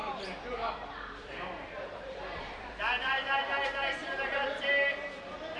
Mercato ortofrutticolo coperto, Piazza della Repubblica, Torino TO, Italie - Turin - Marché couvert aux poissons
Turin - Italie
Ambiance au marché couvert aux poissons